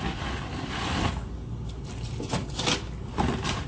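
Stiff dry lasagna noodles clicking and rustling against each other and the pot as they are slid into boiling water, over a noisy hiss from the boiling pot. The clicks come in a quick run in the second half.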